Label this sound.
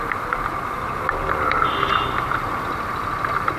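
road traffic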